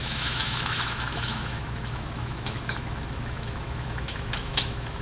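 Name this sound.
pot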